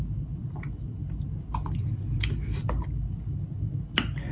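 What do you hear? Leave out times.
King crab leg shells being cracked and snapped apart by hand: a few sharp cracks.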